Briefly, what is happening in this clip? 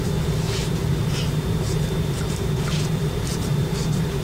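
Wooden skewer being pushed again and again into a baked sponge cake in a glass baking dish to pierce it, giving faint, irregular scratchy taps over a steady low hum.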